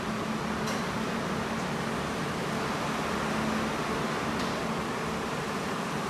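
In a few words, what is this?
subway train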